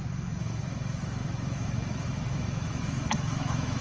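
Low, steady engine rumble that slowly grows louder, with one sharp click about three seconds in.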